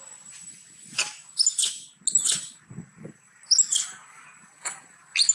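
Juvenile long-tailed macaque crying in short, high-pitched squeals, about four loud bursts with a weaker one between. These are the cries of a young monkey being weaned and begging its mother for milk.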